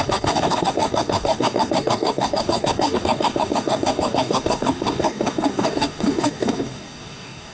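Compressed-air piston engine of a small experimental vehicle running, its exhaust puffing in a rapid, even beat of about eight a second. The puffing stops about six and a half seconds in.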